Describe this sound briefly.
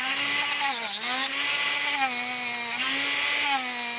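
Rotary tool with a 3D-printed TIG tungsten grinder attachment running while a 3/32" tungsten electrode is pressed against its abrasive disc to grind a sharp point. The motor's whine drops in pitch under load with a gritty grinding hiss each time, about eight passes.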